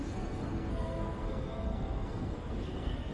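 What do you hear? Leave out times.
A train running at the station with a loud, steady rumble.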